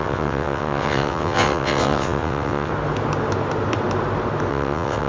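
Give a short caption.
Light plastic clicks and taps from hands handling a small plastic toy stove.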